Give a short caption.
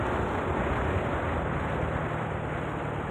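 Riding a motor scooter.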